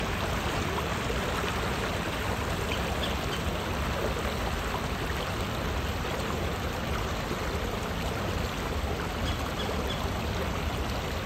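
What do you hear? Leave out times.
Small river flowing over rocks in a shallow riffle: a steady, even rush of running water.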